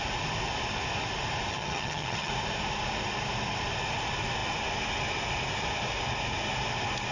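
TS-CD2 hot air gun blowing a steady hiss of hot air around the pins of a surface-mount IC, melting the solder so the chip can be lifted off.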